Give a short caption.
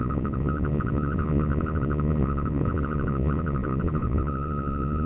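Motorcycle riding on the open road: steady engine and wind rush, with a thin high whine that comes and goes several times.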